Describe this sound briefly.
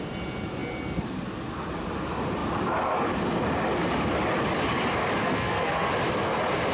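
Osaka Metro 66 series electric train running past at close range, with steady, loud rail noise from its wheels on the track.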